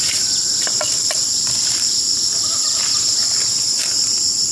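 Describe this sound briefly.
Steady high-pitched drone of insects in the surrounding vegetation. Over it come scattered small clicks and rustles as peanut pods are picked off uprooted plants.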